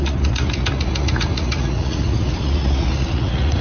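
Sodium bicarbonate and vinegar reacting in a glass test tube: a faint crackle of many small ticks from the fizzing, thickest in the first couple of seconds and then thinning, over a steady low hum.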